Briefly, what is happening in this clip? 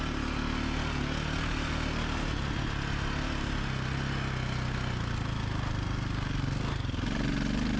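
KTM 520 dirt bike's single-cylinder four-stroke engine running on the move, its note rising and falling with the throttle.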